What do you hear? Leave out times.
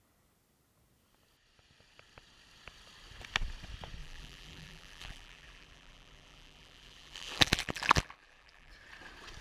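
Water rushing and splashing as a rider slides down a water slide and into its water-filled runout, heard from a camera carried by the rider.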